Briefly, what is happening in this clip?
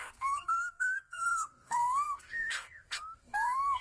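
Caged laughingthrush (khướu đầu bạc) singing: a long series of loud whistled notes, each rising and falling, mixed with quick chattering runs and sharp clicks.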